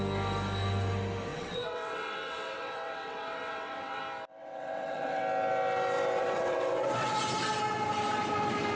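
Diesel freight locomotive air horns blowing long steady chords as trains pass, with engine rumble at first. The horn cuts off abruptly about four seconds in and another sounds straight after. Near the end a different horn sounds over the rushing clatter of train wheels on rail.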